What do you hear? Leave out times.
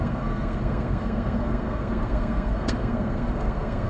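Steady road and engine noise of a moving car as picked up by its dash cam, low and rumbling, cutting in suddenly after a brief silence, with a single sharp click late on.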